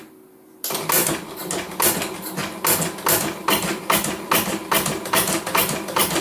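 CNY portable computerized embroidery machine starting to stitch about a second in, a rapid, even mechanical clatter of the needle and hoop drive, as it resumes an embroidery test run after a thread-colour change.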